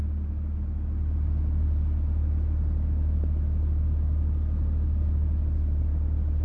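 A tour boat's engine running steadily, a loud, even low hum.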